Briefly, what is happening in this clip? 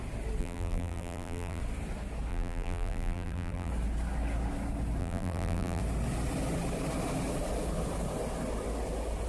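Road traffic on a rain-soaked street: tyres hiss and splash through standing water.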